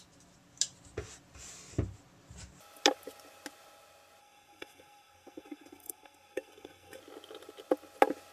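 Sharp clicks and light taps of a folding knife and its small parts being handled during reassembly after the pivot is tightened. A few louder clicks stand out among quicker, lighter ticking in the middle of the stretch.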